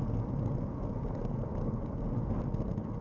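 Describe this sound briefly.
Steady low rumble of wind on the microphone and road noise while riding along a road, with scattered brief clicks and rattles.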